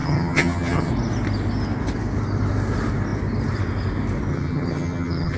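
Outdoor background noise: a steady low rumble with faint, high bird chirps and a few light clicks.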